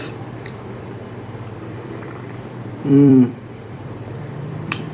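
A person slurping an oyster shot from a shot glass: a short, noisy slurp at the start, then a brief hummed "mm" about three seconds in, and a small click near the end.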